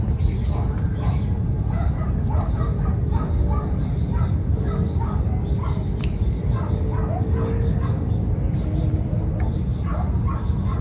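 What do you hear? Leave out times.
Evening outdoor ambience: many small birds chirping in repeated short notes over a steady high insect drone and a low rumbling hum. A few drawn-out, gliding distant calls rise out of it now and then.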